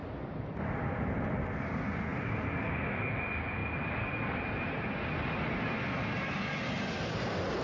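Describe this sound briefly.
Jet airliners' turbofan engines on low landing approach.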